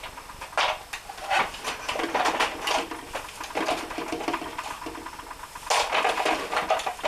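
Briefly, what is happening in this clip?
Scattered clicks and knocks of a Big Shot die-cutting machine and its plastic cutting plates being set down and positioned on a craft mat.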